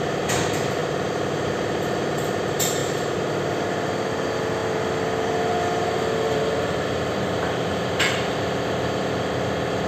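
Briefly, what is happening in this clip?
Steady mechanical hum, as of a running machine or engine.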